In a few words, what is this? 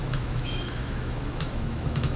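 computer mouse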